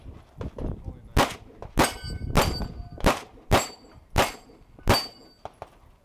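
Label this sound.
handgun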